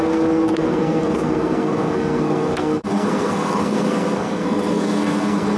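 A steady mechanical hum with a few faint clicks; the hum briefly drops out about two and a half seconds in and comes back at a slightly different pitch.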